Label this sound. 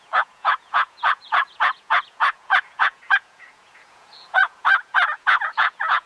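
turkey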